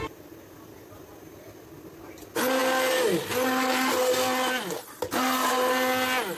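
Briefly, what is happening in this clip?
Hand-held immersion blender puréeing cooked spinach.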